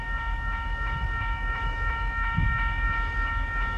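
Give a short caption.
Tasrail diesel locomotives 2054 and 2051 running light engine toward a level crossing over the steady ringing of the crossing bells, their engine rumble growing louder as they approach.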